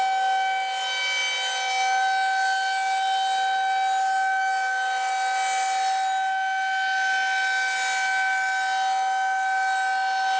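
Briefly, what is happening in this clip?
Federal Signal 2001-130AC electromechanical rotating warning siren sounding a steady, high-pitched alert tone for a tornado drill. The pitch holds steady while the loudness swells gently as the horn turns.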